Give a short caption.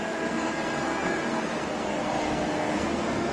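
Terex T560 truck crane running steadily with a constant whine.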